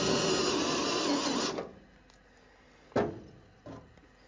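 Cordless drill running a spot weld cutter into the sheet-steel floor pan under load, its whine wavering, for nearly two seconds before it stops. A little after three seconds comes a sharp metallic clank as the drill is set down on the floor pan, followed by a lighter knock.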